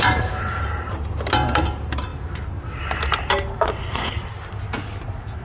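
Metal hand tools clinking and clanking as they are handled: three short clusters of metallic knocks, each ringing briefly, about a second and a half apart. A steady low hum runs underneath.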